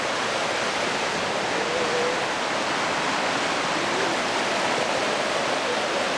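Shallow mountain stream rushing over smooth rock slabs and small cascades: a steady, even rush of water.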